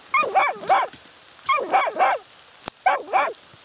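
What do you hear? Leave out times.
Laika hunting dogs barking at a badger's burrow, baying at the badger holed up inside.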